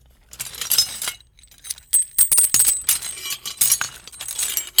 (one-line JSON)
{"title": "Srem, Andrew's house - metal rubbish", "date": "2010-07-03 12:54:00", "description": "rummaging with scraps of metal, old pipes, chains, bolts, wire, nails, rusty tools etc.", "latitude": "52.09", "longitude": "17.00", "altitude": "85", "timezone": "Europe/Warsaw"}